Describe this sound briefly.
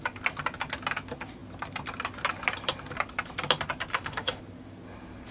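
Typing on a Realforce RGB keyboard with Topre electrostatic capacitive switches: fast, continuous keystrokes, broken by a few short pauses.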